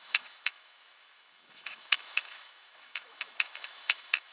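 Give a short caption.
Downhill skiing on a snowy piste.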